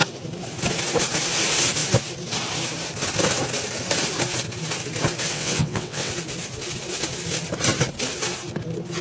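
Thin plastic bag crinkling and rustling as it is torn open and pulled off a whole raw chicken, with scattered sharp clicks.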